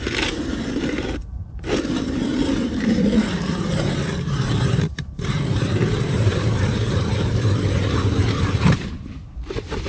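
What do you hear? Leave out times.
Hand ice auger boring into river ice: the blades grind and scrape steadily, with two brief pauses as the turning is regripped.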